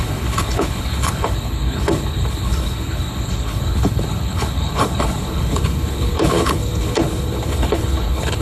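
Scattered sharp clicks and ticks of a screwdriver's Torx bit working the T15 screws that fasten the mass airflow sensor into the plastic intake tube as they are run down and tightened. The clicks come at uneven intervals, a few of them louder.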